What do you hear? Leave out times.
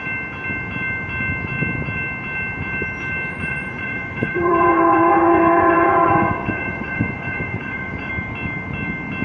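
Air horn of an approaching BNSF diesel locomotive hauling a double-stack intermodal train.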